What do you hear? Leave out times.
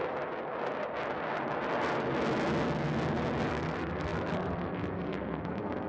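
Lockheed F-35A Lightning II's single F135 afterburning turbofan at full power with afterburner lit: loud jet noise with sharp crackling.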